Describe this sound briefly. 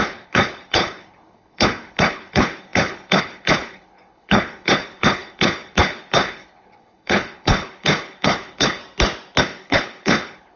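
Hammer striking a steel nail setter held on a bench vise's anvil.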